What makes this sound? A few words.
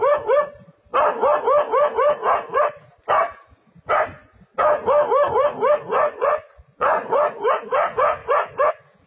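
dog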